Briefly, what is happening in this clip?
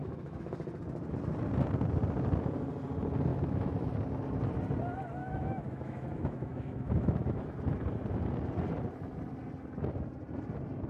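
Strong wind gusting across the microphone, swelling and easing, with a steady low hum underneath.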